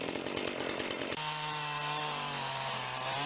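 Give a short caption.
Husqvarna chainsaw running at high throttle while ripping a log lengthwise, the chain cutting steadily through the wood. The engine pitch wavers and sags as it loads in the cut.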